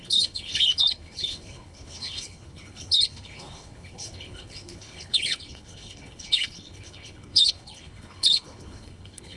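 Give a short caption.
Budgerigars chirping.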